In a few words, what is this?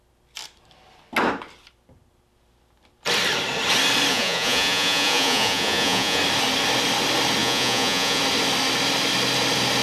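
power drill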